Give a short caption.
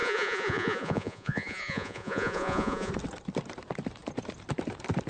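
Horse galloping: a fast, continuous run of hoofbeats.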